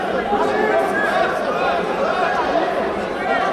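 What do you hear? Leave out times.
Indistinct chatter of many overlapping voices in a large sports hall, steady throughout.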